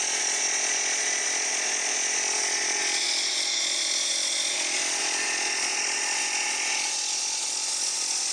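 Small 12-volt tyre-inflator air compressor running steadily, pumping air into a three-litre plastic bottle that serves as its air tank and building up pressure.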